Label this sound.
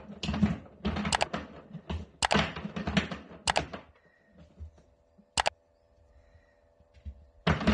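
trash bin lid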